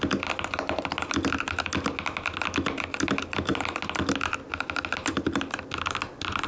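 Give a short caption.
Typing on a Tecware Phantom Plus mechanical keyboard with pre-lubed in-house linear switches: a fast, continuous run of keystrokes, broken by a few short pauses.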